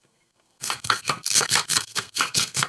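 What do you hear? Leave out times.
Kitchen handling sounds while packing a lunch: clicks and knocks of a plastic lunchbox and its lid.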